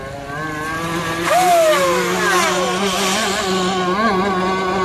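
Small two-stroke gasoline engine of an RC speedboat running at high speed on the water, its pitch wavering up and down. About one and a half seconds in it turns sharply louder, with a falling glide in pitch.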